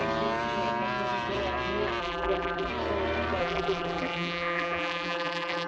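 Racing motorcycle engines at high revs, several overlapping, their pitch rising and falling as the bikes change gear and pass.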